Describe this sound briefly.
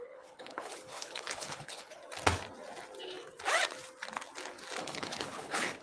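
Clear plastic packaging crinkling and rustling as a packed suit of cloth is handled and opened, with cloth being unfolded.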